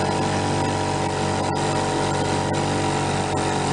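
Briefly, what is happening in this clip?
Vintage two-stroke outboard motor running under way at steady power.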